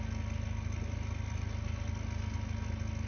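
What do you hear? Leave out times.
A fishing cutter's engine running steadily with a fast low throb.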